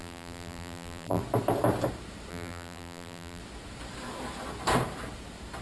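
A wooden cane knocking against things overhead: a quick run of four or five knocks about one and a half seconds in, then one more knock near the end.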